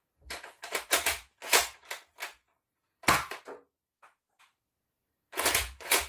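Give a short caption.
Zuru X-Shot Regenerator foam-dart blaster being primed and fired: a run of sharp plastic clacks and snaps, several in quick pairs.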